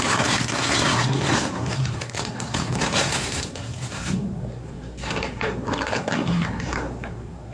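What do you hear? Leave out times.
Thin clear plastic bag crinkling and rustling as it is handled and a small toy is pulled out of it, dense and continuous for most of the time.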